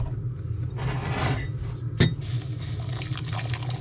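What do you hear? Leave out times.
A glass coffee carafe and a metal spoon clinking against a ceramic mug as coffee is poured into it, with scattered knocks of the carafe being handled, over a steady low hum.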